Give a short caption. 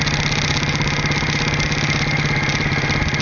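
Royal Enfield motorcycle engine running steadily as the bike cruises along a road, its even engine note holding without revving up or down.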